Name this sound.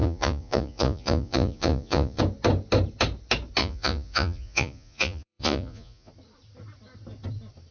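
hammer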